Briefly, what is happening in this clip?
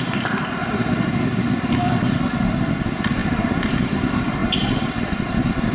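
Steady low rumble of gymnasium background noise.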